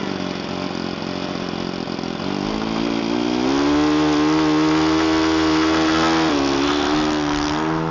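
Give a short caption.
OS-91 four-stroke glow engine on a giant control-line model plane, swinging a 14-inch propeller, running loudly.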